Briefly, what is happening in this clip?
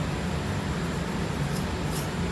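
Fine-tooth comb scraping along a scalp part, lifting built-up dandruff flakes: about seven short, crisp scratching strokes at irregular intervals, over a steady low hum.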